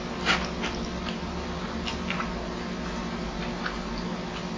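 Steady hum of a window-type air conditioner's compressor, picked up strongly by the microphone. Over it, close-up eating sounds: chewing and wet smacking clicks, the sharpest about half a second in.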